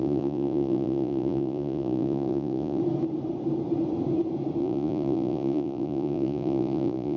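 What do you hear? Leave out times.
Jet airliner cabin noise in flight: a steady rumble of engines and airflow with a constant low hum.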